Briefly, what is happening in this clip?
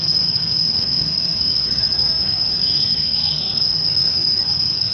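Insects chirring in one steady high note over a low background rumble.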